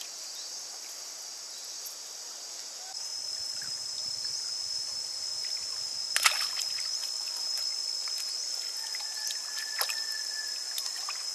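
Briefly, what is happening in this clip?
Water sloshing and dripping as a cast fishing net is hauled in by hand through lake water, with a few short splashes.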